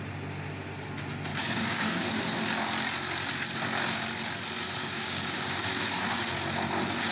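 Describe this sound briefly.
Hasatsan DP 700 tractor-driven wood chipper shredding tree branches, over the steady running of the tractor engine.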